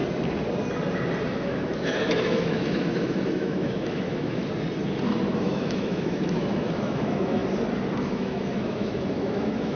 Berlin, Französischer Dom, Deutschland - Raumklang
Vor einem Konzert